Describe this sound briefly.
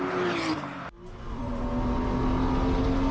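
Porsche Boxster S race car's 3.2-litre flat-six engine heard from inside the cabin, accelerating hard through the gears, its pitch climbing and dropping back at each upshift.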